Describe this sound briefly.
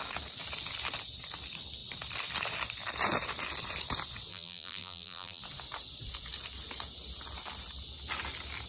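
Crinkling and tearing of food packaging with scattered handling clicks while someone eats, over a steady high insect chorus.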